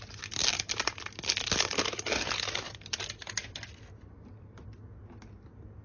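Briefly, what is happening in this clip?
Plastic shrink-wrap label being torn along its perforation and peeled off a PET drink bottle: scattered light crackles and clicks of handling the plastic.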